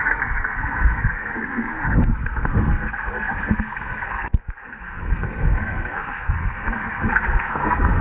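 Muffled water sloshing and gurgling around a camera housing held half under the surface, with irregular low thumps as the water buffets it and a sharp click about halfway through.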